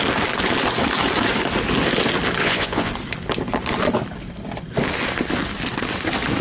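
Bubble wrap and a plastic mailer crinkling and rustling as they are handled, torn open and cut with a knife. The crinkling dies down for about a second past the middle, then starts again sharply.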